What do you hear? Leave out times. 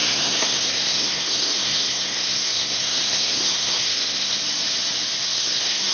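Electric angle grinder running with an abrasive disc, grinding rust off small hand-held steel scale parts: a steady, even hiss that does not let up.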